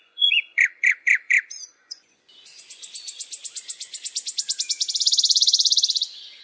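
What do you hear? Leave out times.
Songbirds calling.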